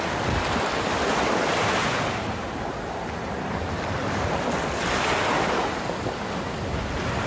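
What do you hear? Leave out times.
Sea waves breaking and washing onto a sandy beach.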